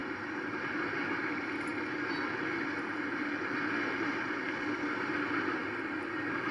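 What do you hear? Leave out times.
Freight train rolling through a street crossing: a steady rumble of the cars going by on the rails.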